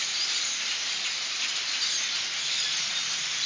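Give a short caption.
Large migrating flock of birds calling all at once overhead, a dense, continuous chattering din of many high, squeaky calls blending into a hiss, recorded through a cell phone microphone.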